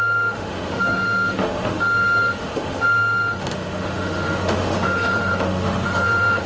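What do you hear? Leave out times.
Caterpillar 3066 six-cylinder diesel engine of a Caterpillar 320L excavator running steadily while a travel alarm beeps at an even pace as the machine moves.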